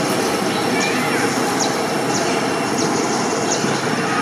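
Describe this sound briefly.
Outdoor forest ambience.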